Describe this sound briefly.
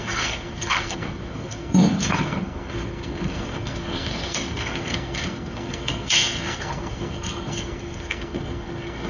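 Irregular metallic clicks, taps and knocks of pliers, stiff copper wire and a plastic duplex receptacle being handled while the wires are bent onto the outlet's terminals.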